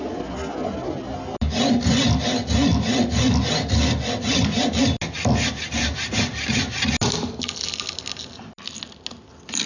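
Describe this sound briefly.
A steel chisel and prying tool working an old screwdriver's wooden handle and metal ferrule: bursts of quick sharp knocks and cracks of splitting wood.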